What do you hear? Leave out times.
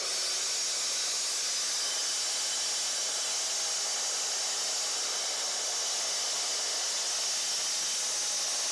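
Electric power saw running and cutting through a large horse conch shell: a loud, steady grinding whine, its lower tones shifting a little as the blade bites into the shell.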